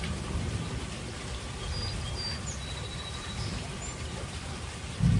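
Steady rain falling through a thunderstorm, with a low rumble underneath. A few short bird chirps come in the middle, and a louder roll of thunder begins near the end.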